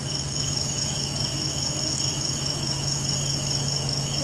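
Crickets trilling steadily in the background, a continuous high-pitched chirring, over a faint low hum.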